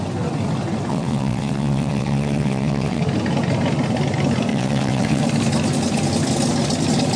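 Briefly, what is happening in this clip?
Car engines running.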